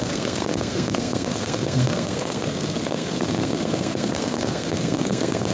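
Steady heavy rain, with many sharp single drops striking close by.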